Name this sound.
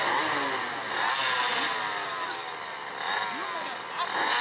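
motorcycle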